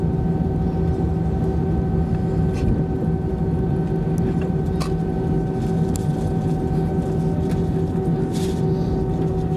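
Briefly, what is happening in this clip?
Airbus A319 cabin noise on the landing roll: the jet engines and airflow make a steady rumble and hiss with held engine tones.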